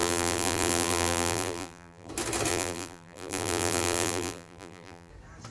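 Janome electric sewing machine stitching through fabric in three runs: a longer run of about two seconds, then two shorter bursts, each starting and stopping abruptly.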